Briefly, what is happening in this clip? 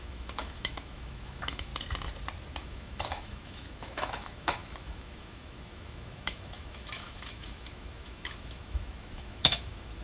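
LEGO plastic bricks and parts being handled and snapped together by hand: irregular small sharp clicks, a few louder than the rest.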